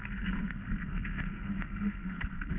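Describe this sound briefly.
Mountain bike riding down a dirt forest trail: steady tyre rumble with constant rattling and knocks as the bike jolts over the bumpy ground.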